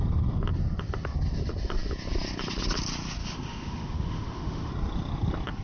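Ride in a motor rickshaw: its small engine's steady low rumble with short rattles and clicks from the body. A hissing rush rises about two seconds in and fades after about a second.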